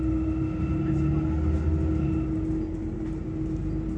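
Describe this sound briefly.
Interior of a MAN city bus.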